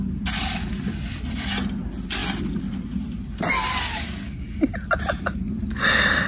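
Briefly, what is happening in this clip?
A shovel blade scraping and digging into gravelly dirt, with loose grit rattling, a few sharp knocks and clinks where the shovel strikes the ground or a bucket.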